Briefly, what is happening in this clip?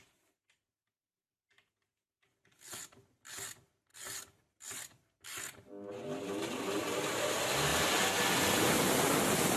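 A homemade 2x48 belt grinder driven by a bench grinder motor spins up.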